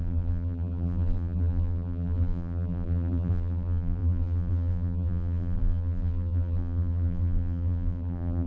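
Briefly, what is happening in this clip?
Steady low rumble of a vehicle driving up a mountain highway grade, engine, tyre and wind noise together, with the engine working under the load of the climb.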